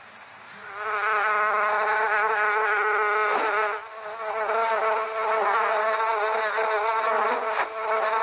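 A fly buzzing in flight: a steady buzz whose pitch wavers. It starts about a second in, dips briefly midway and stops at the end, with a few sharp clicks along the way.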